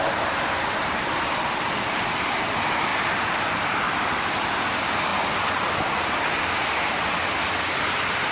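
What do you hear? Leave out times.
Steady noise of highway traffic.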